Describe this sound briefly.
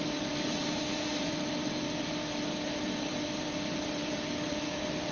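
Francis Shaw K1 intermix internal rubber mixer running empty on a dry test, a steady machine hum with a held tone from its drive and rotors.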